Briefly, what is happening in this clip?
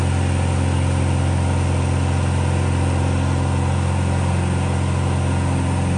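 Van's RV-10 single piston engine and propeller under takeoff and climb power, a loud, steady drone heard from inside the cockpit.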